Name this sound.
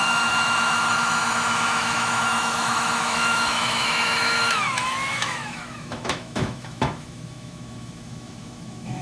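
heat gun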